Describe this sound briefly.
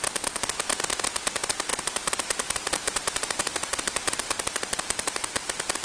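Steady crackling static hiss, dense with rapid fine clicks and carrying no motor or voice, the empty audio channel of an analog 1.2 GHz FPV video link.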